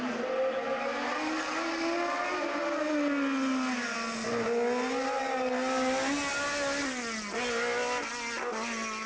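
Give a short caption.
Single-seater racing car engines revving hard up through the gears and easing off for the bends, as several cars climb the hill one after another.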